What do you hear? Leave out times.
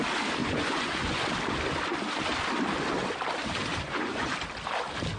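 Splashing footsteps of a person wading through shallow river water while towing a kayak, with water sloshing around the legs and the boat's bow; a steady, uneven rush of splashes.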